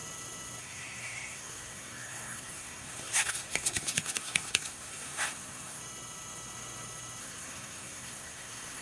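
Light, rapid tapping of a small plastic cup to shake glitter out onto a turning tumbler: a quick run of about a dozen soft clicks a little after two and a half seconds in, then single taps near the middle and the end, over faint room hiss.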